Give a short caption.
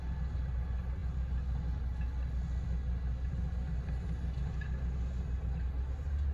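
Hitachi Zaxis 110 hydraulic excavator's diesel engine running steadily, a low even rumble, as the machine lifts and swings its bucket while digging a trench.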